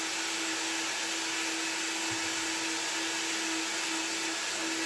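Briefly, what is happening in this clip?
High-powered countertop blender motor starting up and running, churning soaked tiger nuts and water.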